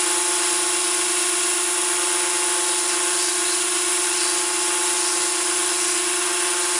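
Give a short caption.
Belt grinder running steadily, its abrasive belt sanding the edge of a thin wooden knife template: a constant motor hum under a high sanding hiss.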